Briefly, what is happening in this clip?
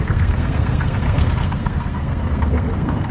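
An engine idling steadily, with the general chatter of a crowd around it.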